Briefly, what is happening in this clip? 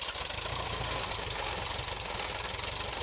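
Piper Cub's air-cooled flat-four engine being started by hand-propping: a few sharp knocks while the propeller is pulled through.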